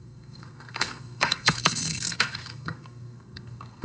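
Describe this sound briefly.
Small hard objects being handled on a desk.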